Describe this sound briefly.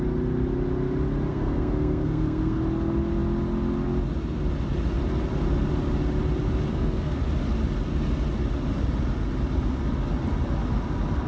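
Car engine at full throttle on a track lap, heard from inside the cabin.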